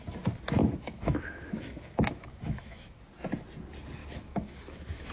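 Irregular knocks, taps and clicks of hands and fittings against the back of a basin and its pipework as the tap connections are refitted by feel. The loudest knocks come just under a second in and a little over two seconds in.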